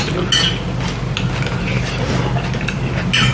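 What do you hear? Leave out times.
Knives and forks clinking and scraping against dinner plates as food is cut and picked up, in scattered irregular clicks.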